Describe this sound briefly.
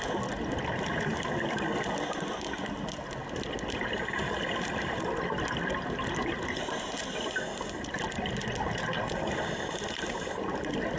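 Underwater sound through a waterproof camera housing: gurgling and rushing of scuba exhaust bubbles, swelling and fading, with a few sharp clicks.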